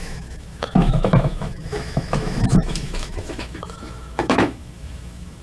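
A few faint, short knocks and clicks over quiet room tone, the sharpest about half a second in and another near the end.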